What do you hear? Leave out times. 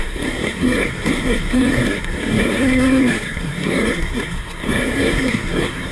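Enduro dirt bike engine revving up and easing off again and again as the bike is ridden hard, heard from the rider's helmet.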